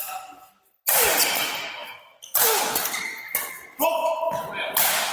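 Badminton rally in a hall: several sharp racket hits on the shuttlecock, each trailing off in the hall's echo, with shoe squeaks on the court mat and players' voices.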